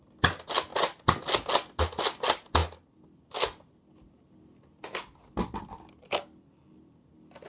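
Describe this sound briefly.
A run of sharp plastic clicks and knocks from a Nerf blaster being worked by hand.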